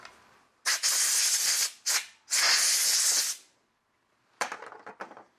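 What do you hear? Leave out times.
Plastic chainsaw parts clicking and clattering as they are handled and set down on a workbench mat.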